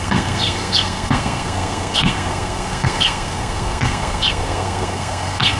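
Slow footsteps on a concrete walk, a sharp step about once a second, with a small bird chirping short falling notes in between.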